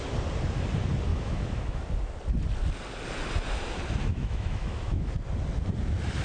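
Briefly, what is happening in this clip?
Small surf breaking and washing up the beach in rising waves, with wind buffeting the microphone.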